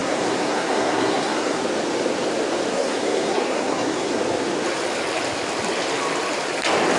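Steady faint hiss of outdoor diving-pool ambience while a diver holds a handstand on the 10 m platform. Shortly before the end a sudden louder rush of noise comes in as she enters the water.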